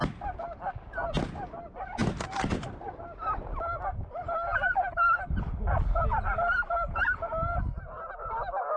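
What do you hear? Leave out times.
A flock of Canada geese honking, many birds calling over one another.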